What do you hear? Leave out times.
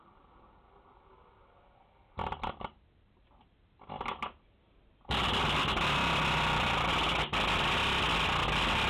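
Subwoofer overdriven at full volume to wreck it: two short blasts.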